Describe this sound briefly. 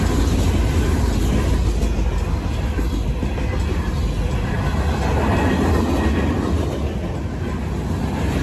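Freight cars of a Union Pacific manifest train rolling past at close range: steel wheels rumbling and clacking over the rail joints, getting louder and softer as the cars go by. The crossing bells ring under the train noise while the gates are down.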